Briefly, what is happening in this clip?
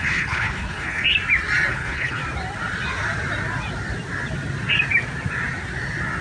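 Birds calling at dawn.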